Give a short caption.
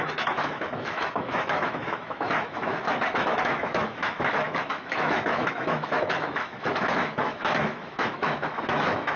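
Hail falling hard: a dense, continuous clatter of hailstones striking the ground and nearby hard surfaces.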